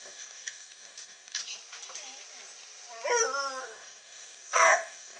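Young dog barking twice near the end, two sharp, loud barks less than a second apart, after a short sliding vocal sound midway; barking at her owner for attention.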